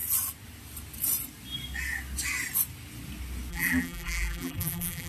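Crow cawing: several short calls, some in pairs, over a low steady rumble.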